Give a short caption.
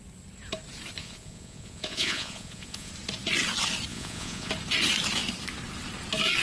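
Long metal ladle stirring and scraping orange segments around a steel karai (wok) while the syrupy orange pickle mixture sizzles in the pan.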